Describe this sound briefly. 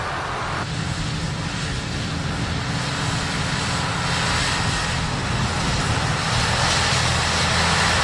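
Big Fendt tractors' diesel engines running steadily under load while pulling a soil-levelling board across ploughed ground, with a hiss of soil and wind over the engine note. The engine sound changes abruptly a few times as one tractor gives way to another.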